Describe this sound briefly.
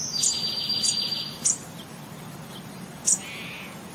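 Birdsong.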